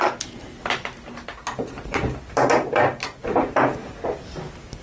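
Handling clatter of test leads: a string of irregular clicks and knocks as multimeter leads are plugged in and clipped onto the terminals of a large tubular power resistor lying on the bench, dying away about four and a half seconds in.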